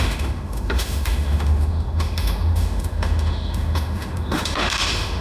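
Light clicks and scrapes of a 10 mm socket on a screwdriver-style handle turning a nut off a plastic truck grille. About five seconds in comes a sharper snap, where the plastic stud holding the nut breaks.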